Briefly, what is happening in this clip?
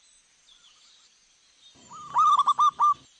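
Zebra dove (perkutut) cooing.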